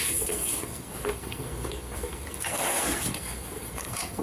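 A kitchen knife and dishes clinking and knocking faintly, a few separate sharp clicks, with a brief scraping sound about three seconds in.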